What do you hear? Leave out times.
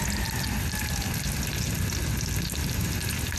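Bacon frying in a pan on a camp stove: a steady sizzle peppered with fine crackling pops.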